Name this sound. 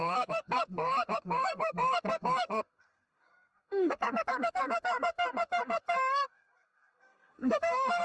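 goose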